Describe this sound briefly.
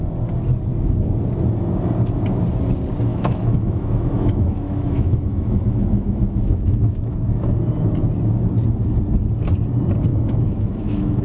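BMW F30 330i's turbocharged four-cylinder engine heard from inside the cabin as the car is driven briskly up a winding hill road. The engine pitch rises and falls several times with throttle and gear changes, over a steady drone of road and tyre noise.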